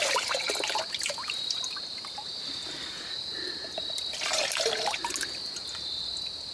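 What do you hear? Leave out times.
Water being scooped with a small cup from a shallow pool and poured into a plastic filter bag.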